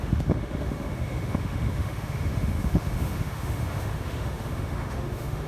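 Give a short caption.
Motorbike running along a rough dirt road, heard from the rider's seat: a steady low engine and road rumble.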